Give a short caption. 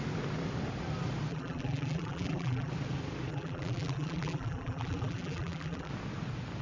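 Road traffic on a rain-wet highway: vehicle engines running nearby over a steady hiss.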